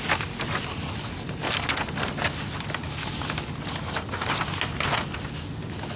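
Sheets of paper being handled and turned over close to a microphone: a string of short, crisp rustles and light taps, irregular and spread throughout, over a faint steady room hum.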